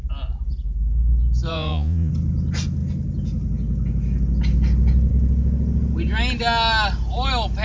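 Car engine and road rumble heard inside the cabin of a moving car, a steady low drone that swells twice, with brief voices over it near the middle.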